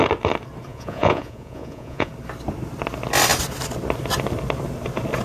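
Soft, scattered clicks and crackles, with one sharper click about a second in and a short burst of hiss about three seconds in.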